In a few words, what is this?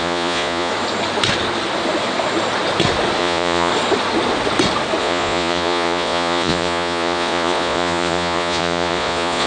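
scraping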